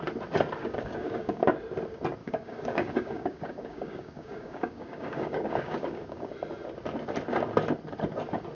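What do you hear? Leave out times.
Handling noise of AV equipment and cables being packed into a carry bag.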